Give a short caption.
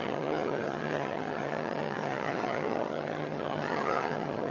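Many people talking at once in a large hall: a steady hubbub of crowd chatter with no single voice standing out.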